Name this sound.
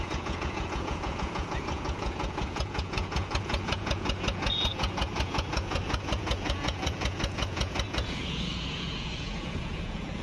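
engine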